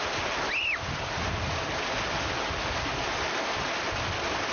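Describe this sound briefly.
A motorboat under way: wind buffeting the microphone and water rushing past the hull and wake make a steady rush, with a faint steady hum underneath.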